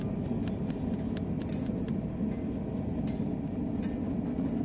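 Knife chopping onions on a wooden board: irregular sharp chops over a steady low background rumble.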